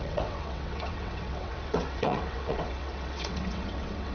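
Wooden ladle scooping thick mutton-and-taro curry from a pressure-cooker pot into a bowl: soft liquid splashes and a few light knocks, the loudest just over two seconds in, over a steady low hum.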